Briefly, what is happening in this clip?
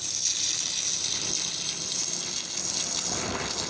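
Shielded metal arc (stick) welding with a 3/32-inch E316L-16 stainless steel electrode at 80 amps DCEP: the arc burns with a steady, high crackling hiss.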